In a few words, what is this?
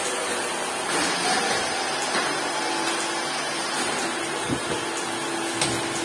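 footsteps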